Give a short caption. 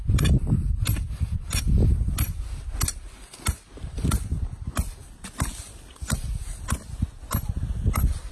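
A hammer pounding a steel earth-anchor driver rod, driving a trap's earth anchor into very hard ground.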